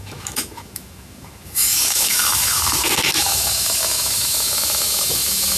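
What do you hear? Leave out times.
Foam spraying out of a squeezed balloon through its cut nozzle.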